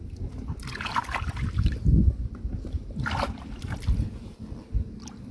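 Hands splashing and sloshing in shallow pool water, in two short bursts about half a second in and about three seconds in, over a low rumble.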